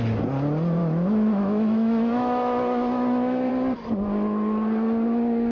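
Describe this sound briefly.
Lancia Delta S4 Group B rally car's twin-charged four-cylinder engine at full throttle. The engine note climbs through the gears with a sharp drop at each upshift, and in places dips and rises again as the throttle is lifted and reapplied for corners.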